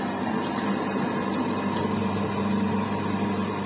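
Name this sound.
meat grinder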